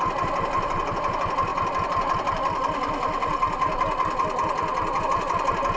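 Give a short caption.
Small engine of a motorized outrigger fishing boat running steadily under way, with even rapid pulsing.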